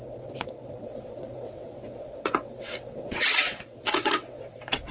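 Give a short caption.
Pressed eyeshadow being scraped out of a plastic palette with a plastic spatula and dropped into a glass dish of slime base: sharp clicks, taps and short scrapes of plastic on plastic and glass.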